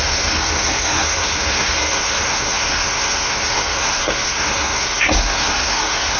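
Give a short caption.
A steady buzzing workshop hum runs under a few light knocks as the pressure washer pump is handled on the bench.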